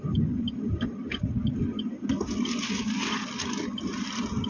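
Car interior with a steady low engine rumble at idle and a faint quick ticking about three times a second. From about two seconds in comes a rustling and shuffling of someone settling into a plastic-covered seat.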